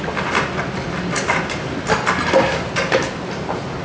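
Objects being handled while rummaging through a cupboard and tool case: irregular small clicks, knocks and light clatter.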